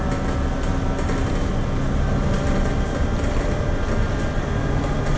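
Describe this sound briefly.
Cabin sound of a Scania battery-electric city bus on the move: a steady road and tyre rumble with the thin whine of the electric drive, its pitch shifting as the bus changes speed.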